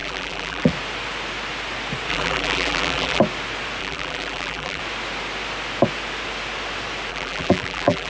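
Soft, short knocks, about six at irregular spacing, over a steady faint hiss. The loudest comes about three and a half seconds in, and three come close together near the end.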